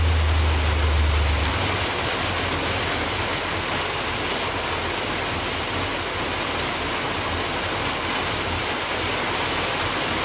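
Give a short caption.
Steady, loud hiss with no distinct events.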